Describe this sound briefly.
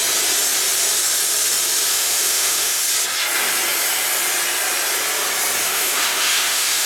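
Cutting torch hissing steadily as it cuts the ends of steam locomotive boiler flue tubes, the hiss shifting briefly a few times.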